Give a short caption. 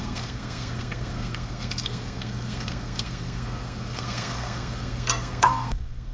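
Light metal clicks and clinks of hands fitting new brake pads into a Mercedes rear brake caliper, over a steady low hum.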